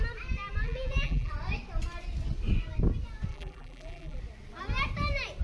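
High-pitched children's voices calling out in several short bursts, over an uneven low rumble.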